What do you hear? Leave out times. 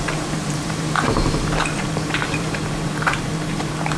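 Close-miked chewing and mouth sounds of a person eating a cooked breakfast, with a few sharp clicks of cutlery on the plate.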